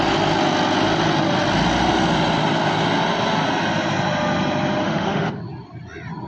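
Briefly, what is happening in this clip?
Farm tractor's diesel engine running steadily as it pulls a trolley heavily loaded with soil.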